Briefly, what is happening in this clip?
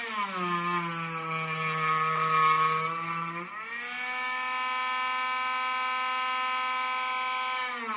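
Dremel rotary tool with a sanding drum grinding down a buggy's rear gearbox case to clear the camber link.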